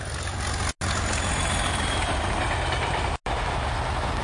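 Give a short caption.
A train approaching and passing close by on the line.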